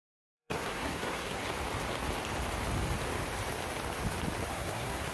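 Heavy storm rain pouring down, a steady hiss with scattered drop ticks, starting abruptly about half a second in.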